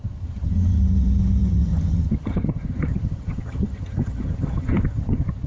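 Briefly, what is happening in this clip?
Moving-microphone noise: a low rumble of wind and handling with repeated irregular thuds of motion.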